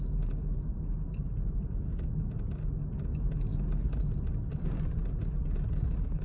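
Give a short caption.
Car cabin road noise while driving on a gravel road: a steady low rumble of tyres on gravel, with scattered light ticks throughout.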